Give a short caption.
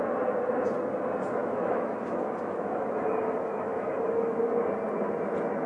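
Twin-engine jet airliner's turbofan engines running steadily as it taxis onto the runway.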